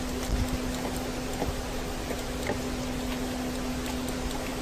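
A few faint, sharp clicks, about half a second, a second and a half and nearly three seconds in, over a steady low electrical hum and hiss.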